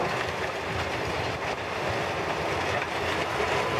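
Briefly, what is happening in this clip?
Demolition machinery tearing into a building: a loud, continuous mechanical din with metal squealing and clanking.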